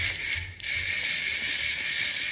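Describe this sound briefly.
Small battery-powered electric motor and plastic gears of a remote-control ladybug toy whirring steadily with a hissing, ratcheting sound, cutting out briefly several times as it is steered.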